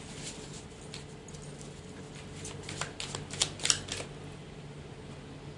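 A tarot deck being shuffled by hand: a run of light snaps and riffles of the card edges, thickest about two and a half to four seconds in, over a faint steady hum.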